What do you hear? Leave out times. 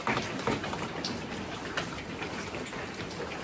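Falling snow outdoors: a faint steady hiss scattered with irregular light ticks as flakes land on surfaces.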